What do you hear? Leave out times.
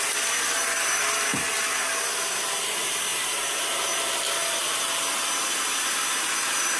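A Dyson Ball upright vacuum cleaner runs steadily as it is pushed back and forth over carpet: a continuous rush of air with a faint high whine. A few sharp clicks come through.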